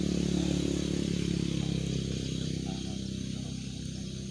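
An engine running steadily at an even pitch nearby, growing louder about half a second in and then slowly fading.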